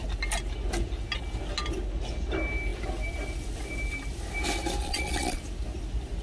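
Slurping and sipping of ramen broth drunk straight from a tilted glass food container, with short clicks of chopsticks against the glass, over a steady low hum.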